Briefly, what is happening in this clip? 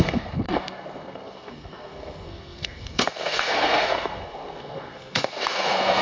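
Rifle shots: a semi-automatic rifle fired one shot at a time.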